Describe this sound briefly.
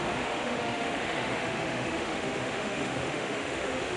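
Steady, even background noise of a large indoor hall, with no single sound standing out and no speech.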